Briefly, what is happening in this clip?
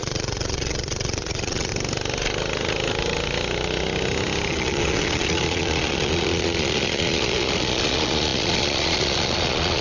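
A mini bike's 5-horsepower Honda single-cylinder engine pulling hard from a standstill at full throttle.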